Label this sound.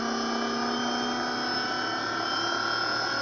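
brushless motor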